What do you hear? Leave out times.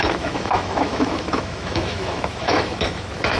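Light, irregular clicks and taps of radio tubes and set parts being handled and tried, about a dozen small knocks.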